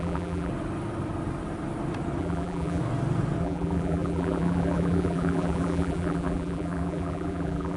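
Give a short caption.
River cargo barge's diesel engine running steadily while it manoeuvres in to dock.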